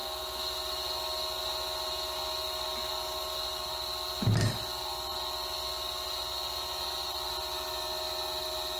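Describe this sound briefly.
Steady, unchanging whine of a power tool running in the background.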